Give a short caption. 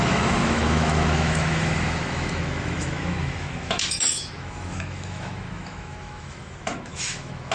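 Light metallic clicks and clinks of a hand tool and small steel parts as the top cover screws of a Toyota 5L diesel injection pump are undone and the cover is lifted off.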